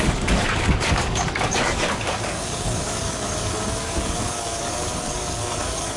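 Rapid, irregular knocking and thumping as a freshly landed mahi-mahi is wrestled into an ice-filled cooler. About two seconds in this gives way to a steady rush of wind and sea from a catamaran under way, with a faint wavering hum.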